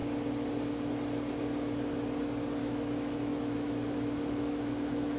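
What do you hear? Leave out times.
Steady hum made of a couple of unchanging tones over a faint hiss: background room tone.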